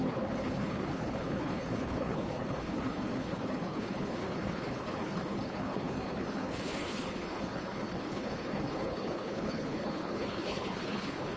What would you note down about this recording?
atmosphere at modern db tram station frankfurt airport - train driving in, soundmap d: social ambiences/ listen to the people - in & outdoor nearfield recordings